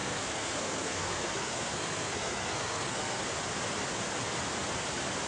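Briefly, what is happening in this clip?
Florence Falls, a mountain waterfall, pouring steadily: an even, unbroken rush of falling water with a bright hiss.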